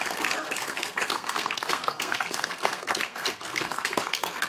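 Many people applauding in a room: dense, continuous clapping.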